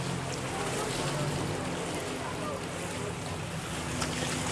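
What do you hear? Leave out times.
Motorboat engine running at speed across the water, its low drone shifting in pitch as the boat circles, with water noise and wind buffeting the microphone.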